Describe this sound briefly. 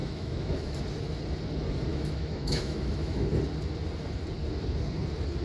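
Long Island Rail Road train in motion, heard from on board: a steady low rumble of wheels on track.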